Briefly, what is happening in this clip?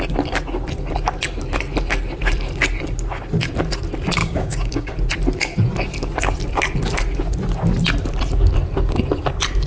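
Close-miked chewing and wet mouth sounds of a person eating mutton curry and rice.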